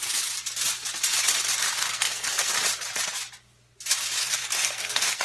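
Aluminium foil crinkling and crackling as hands fold up its sides, in two spells with a brief pause a little past halfway.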